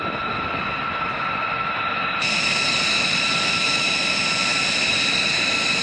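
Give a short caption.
Jet engines of a B-2 Spirit stealth bomber running on the ground: a steady high whine over a rushing noise.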